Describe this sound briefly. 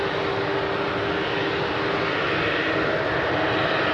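A Boeing 787's two Rolls-Royce Trent 1000 turbofan engines running at taxi power as the airliner taxis, a steady jet rumble with whining tones that drift slowly in pitch.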